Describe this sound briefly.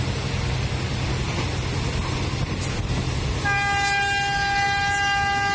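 Train horn sounding two long blasts.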